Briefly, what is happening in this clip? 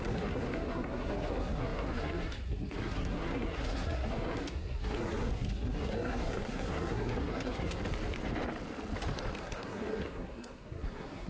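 Mountain bike being ridden over a muddy trail.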